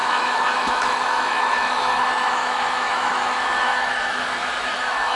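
Handheld electric heat gun blowing steadily: an even rush of air with a faint steady motor hum. It is warming a tail light housing so the clamped diffusion panels can be pressed down against the lens.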